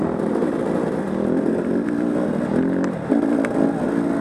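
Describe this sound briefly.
Off-road motorcycle engine heard from on board, revving up and down again and again as the rider accelerates and backs off along a trail.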